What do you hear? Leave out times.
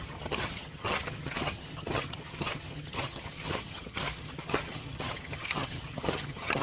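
A hiker's footsteps crunching on a gravel and dirt road at a steady walking pace.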